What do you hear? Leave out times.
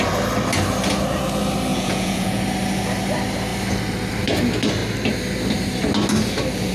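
Caterpillar 313D2 hydraulic excavator's diesel engine running steadily under work, with repeated knocks and clanks of the bucket digging soil and plant debris.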